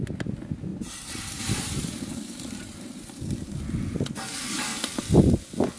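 A steady hiss that starts about half a second in, with two dull low thumps near the end.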